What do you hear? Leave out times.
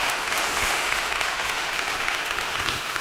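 Audience applauding.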